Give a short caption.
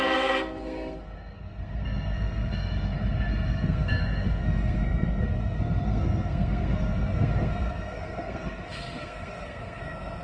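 Union Pacific diesel freight locomotive's air horn sounding four blasts: two short, one very brief.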